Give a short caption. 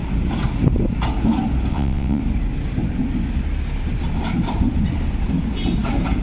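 Heavy diesel trucks and fuel tankers driving over a level crossing one after another: a continuous low engine rumble and tyre noise.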